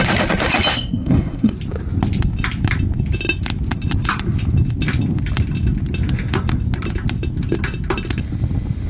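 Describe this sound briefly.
Popcorn kernels popping inside a lidded metal pot on a small wood stove, sharp pops scattered throughout.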